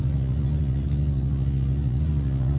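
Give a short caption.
Carpet-cleaning machine running with a steady low hum while it supplies the pre-spray hose.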